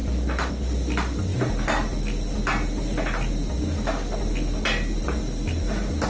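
Wooden cooking stick working thick ugali in an aluminium pot, each stroke a short knock or scrape against the pot, about one every half to three-quarters of a second over a low steady hum.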